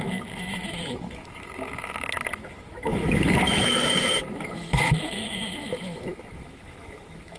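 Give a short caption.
Scuba diver breathing through an open-circuit regulator.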